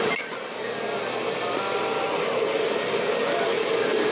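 Bat striking pitched balls in a batting cage: a sharp crack about half a second in, and another near the end, followed quickly by a second knock. A steady mechanical hum runs underneath.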